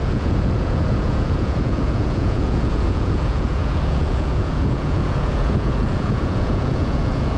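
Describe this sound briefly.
Kawasaki Z650's parallel-twin engine running under way, mixed with a steady heavy rush of riding wind on the microphone.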